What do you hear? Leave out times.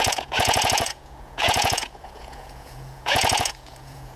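Electric airsoft rifle firing four short full-auto bursts, each a rapid string of clicks close to the microphone.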